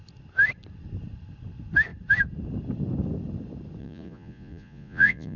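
Roe deer call (hunter's lure) blown four times: short, squeaky peeps rising in pitch, two of them close together about two seconds in, imitating a doe's squeak to draw the buck.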